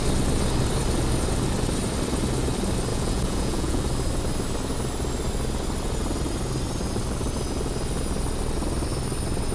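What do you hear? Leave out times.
Distant Airbus A330-343 airliner's Rolls-Royce Trent 700 turbofans running as it rolls along the runway.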